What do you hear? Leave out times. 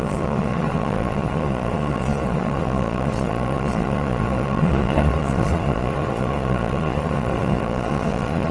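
Inside a Keihan Main Line train running at speed: a steady rumble of wheels on rail with a constant hum and a few faint clicks.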